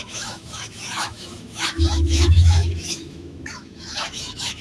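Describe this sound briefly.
Chalkboard eraser wiping across a chalkboard in quick repeated scrubbing strokes.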